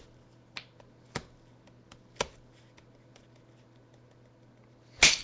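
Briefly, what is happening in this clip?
Flint knapping: a hand-held knapping tool clicking sharply against the edge of a flint piece, several separate ticks spread out.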